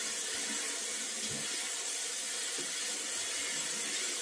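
Kitchen faucet running steadily into the sink while dishes are washed, with a few faint knocks from items handled in the basin.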